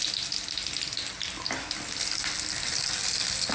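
Hot sesame oil sizzling and crackling in a stainless steel kadai with a South Indian tempering of mustard seeds, fenugreek seeds, chana dal, dry red chillies, asafoetida and curry leaves. There is a louder burst of sizzle right at the start and scattered sharp crackles throughout. A wooden spatula stirs the pan near the end.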